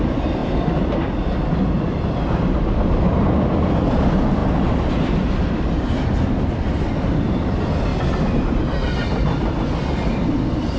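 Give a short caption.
A double-stack intermodal freight train's well cars rolling past, with a steady noise of steel wheels on rail.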